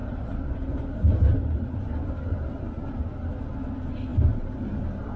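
Tram running along the track with a steady low rumble, and two heavier thumps about a second in and near four and a half seconds in.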